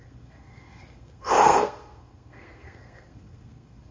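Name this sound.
breathing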